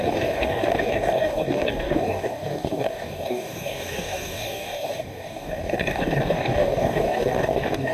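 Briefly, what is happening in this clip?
Scuba diver breathing through a regulator underwater. Each breath is a short hiss on the inhale.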